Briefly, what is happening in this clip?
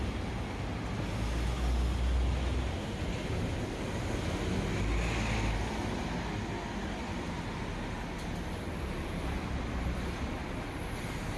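Steady city street traffic noise, with vehicle engines passing close by, including a double-decker bus.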